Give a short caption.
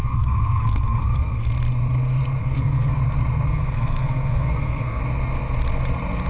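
Peugeot 206 GTI S16's four-cylinder engine running hard at speed, heard from inside the cabin together with tyre and wind noise.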